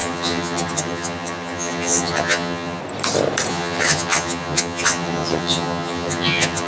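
Typing on a computer keyboard: irregular key clicks in short quick runs, with a lull of about two seconds near the start. A word is typed, part of it is deleted with repeated key presses, and it is retyped.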